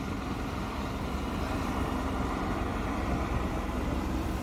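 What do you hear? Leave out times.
A pair of military helicopters flying a display together, their rotors and turbine engines making a steady noise with a low hum.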